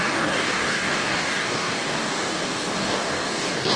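Steady rushing background noise, with one sharp kick of a futsal ball near the end.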